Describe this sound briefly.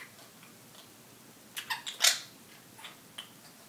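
Quaker parrot in its wire cage making faint, scattered clicks and ticks.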